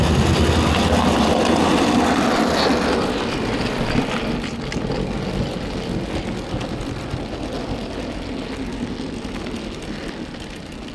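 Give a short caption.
Model railway train running along the layout.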